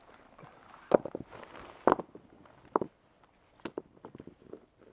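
Stones being set down on rock and knocked against one another as a ring of rocks is built, several sharp clacks about a second apart, with footsteps and rustling on dry grass between them.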